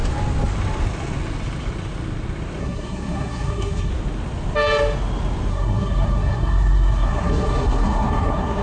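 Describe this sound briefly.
Roadside traffic: engines and tyres of passing vehicles.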